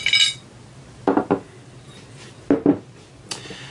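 Steel M14 rifle parts, a forged bolt and receiver, clinking and ringing as they are handled, then a few knocks as they are set down on the workbench.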